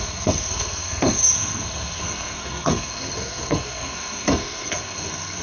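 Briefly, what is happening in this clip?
Heavy butcher's cleaver chopping raw meat on a round wooden chopping block: about seven sharp chops at uneven spacing, four of them much louder than the others.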